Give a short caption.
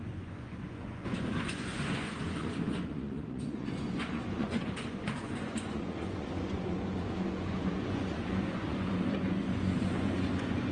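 Diesel engine of a Caterpillar 330D demolition excavator running steadily, with repeated cracking and crunching of concrete and clatter of falling debris as its crusher jaws bite into the building's floor slabs.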